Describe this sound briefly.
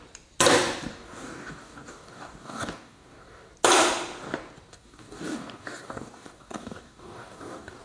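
Metal hand tools clinking and rattling as they are pulled from a canvas tool bag and set down on a diamond-plate tabletop.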